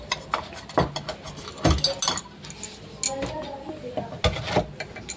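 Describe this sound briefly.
Stainless steel utensils (a lid, small bowls and a plate) knocking and clinking as they are handled and set down on a wooden table: a handful of separate taps and clinks.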